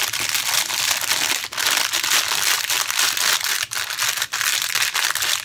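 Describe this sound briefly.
Small plastic bags of diamond painting drills crinkling and rustling as they are handled, with many small clicks.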